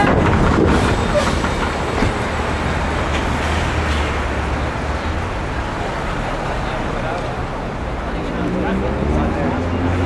W 42nd St, New York, NY, USA - Traffic noise next to the New York Public Library
Traffic rolling over large construction steel plates next to the New York Public Library.
United States, 1 April 2022, 17:55